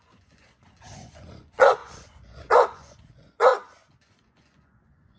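American bully dog barking three times, a little under a second apart.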